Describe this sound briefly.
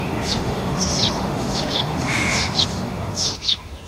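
Small songbirds chirping over and over.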